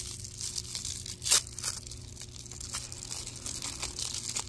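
Thin white wrapper crinkling and tearing as it is peeled open by hand off a small plastic toy figure, with one sharp, louder rip about one and a half seconds in.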